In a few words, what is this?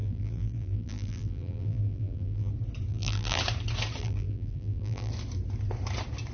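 aluminium foil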